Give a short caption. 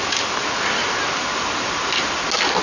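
Small plastic Playmobil pieces clicking and tapping as they are pressed into the tree model and handled on a metal tabletop.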